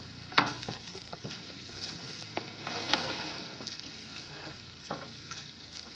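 Scattered knocks and clatter, with one sharp knock about half a second in the loudest, over a steady background hiss.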